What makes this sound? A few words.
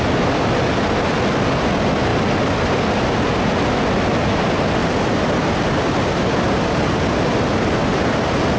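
waterfall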